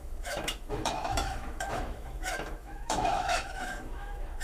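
Slotted steel spoon scraping and clinking irregularly against a metal kadhai while fried chana dal is scooped out of the hot oil.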